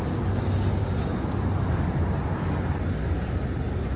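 Steady city traffic noise, a low rumble of passing vehicles on the road, with a faint high-pitched whine that stops about three seconds in.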